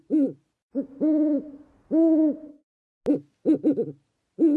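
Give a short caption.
A chimpanzee calling.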